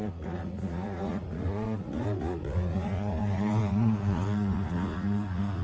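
Aerobatic RC airplane's gas engine and propeller running. About half a second in, the pitch swings rapidly up and down several times for about two seconds as the plane manoeuvres, then holds a steady note.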